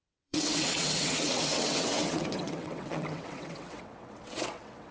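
Water running from a kitchen tap, starting suddenly and then fading after about two seconds, followed by a single knock of a knife on a wooden cutting board.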